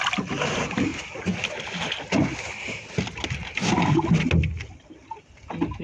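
Two hooked crescent grunters (Terapon jarbua) splash at the surface as they are lifted out, then flap and knock on the fibreglass boat deck and a wooden plank. There is splashing for the first few seconds and irregular knocks and thumps, heaviest about four seconds in.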